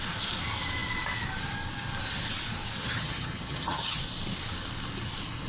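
Raw chicken pieces sizzling steadily in hot oil in a metal wok as they are stirred with a wooden spoon, with three light knocks of the spoon against the pan.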